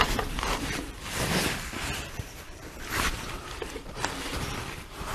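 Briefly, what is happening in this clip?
Workshop handling noises as a car's front subframe is manoeuvred into place on a jack.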